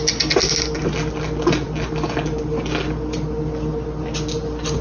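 Plastic drink bottle crackling and clicking in the hand as it is chugged: a quick run of sharp clicks in the first second, then faint scattered clicks and creaks.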